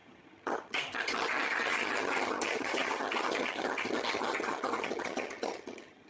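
A small group of people clapping, starting just under a second in and dying away about a second before the end.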